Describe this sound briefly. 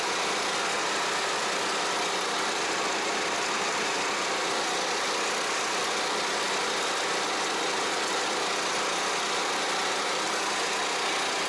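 Engine of a riding pesticide sprayer running steadily and loud while the machine drives through the field spraying, an unchanging mechanical drone with no breaks.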